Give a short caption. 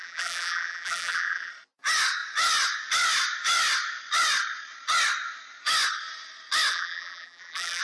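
Crows cawing loudly. The caws come in quick bursts of four or five with short pauses between.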